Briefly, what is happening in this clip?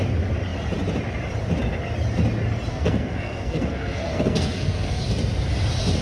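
Horn of the lead diesel locomotive of a CSX double-stack intermodal train.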